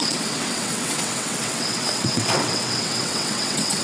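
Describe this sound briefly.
Scattered computer keyboard keystrokes and mouse clicks, a few at a time, over a steady high-pitched whine in the background.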